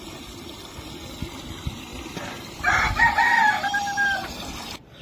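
A rooster crows once, a long call starting about two and a half seconds in, over water running from a tap into a steel bowl; the running water cuts off suddenly near the end.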